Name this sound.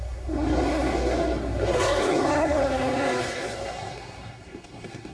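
freight train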